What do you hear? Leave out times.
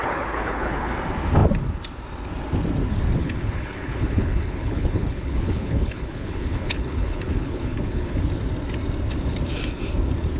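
Wind rumbling on the microphone during a bicycle ride.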